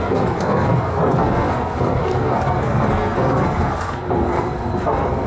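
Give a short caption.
Running noise of the Kirakira Uetsu train heard inside the carriage: a steady rumble of wheels on rails with scattered clicks and knocks from the track.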